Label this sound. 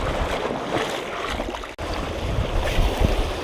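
waves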